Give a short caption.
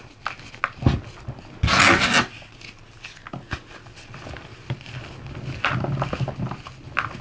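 Hands crushing and crumbling chunks of teal gym chalk and cornstarch, with irregular soft crunches and powder trickling between the fingers.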